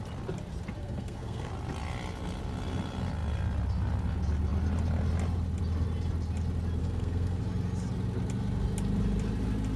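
Dune buggy engine running under way, its low note picking up and holding steadier from about three seconds in, with scattered clicks and knocks from the ride.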